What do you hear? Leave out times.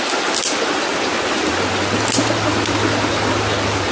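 Water of a stream running steadily.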